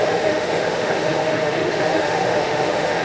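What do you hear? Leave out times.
Countertop blender motor running steadily with an even hum, blending sugar syrup as powdered milk is added little by little.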